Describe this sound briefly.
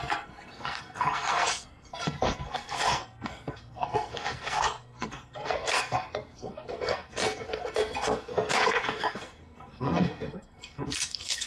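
Trading cards being handled on a counter: a long irregular run of sharp taps and clicks as cards are flicked through and set down, with stretches of papery rustling.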